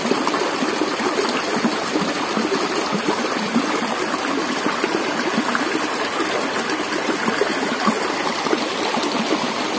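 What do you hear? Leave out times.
Small rocky stream running steadily where it spills past a boulder into a pool, a continuous rush and splash of water.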